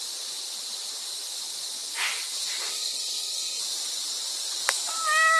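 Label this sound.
cat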